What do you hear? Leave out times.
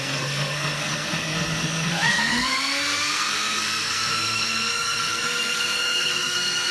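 Electric drill spinning a three-phase motor used as an alternator by its large pulley, the alternator's rectified output running a DC motor.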